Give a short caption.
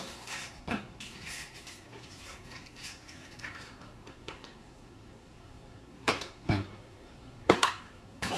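Plastic Easter eggs and small candies being handled on a table: a few sharp clicks and knocks of hard plastic.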